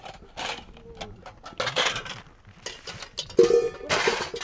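Metal dishes and cups clattering and clinking as they are handled in a basket, with one louder ringing clank a little past halfway.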